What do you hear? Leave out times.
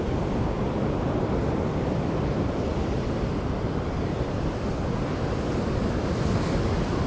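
Rough sea surf breaking and washing against shore rocks, a steady rush of water, with wind rumbling on the microphone.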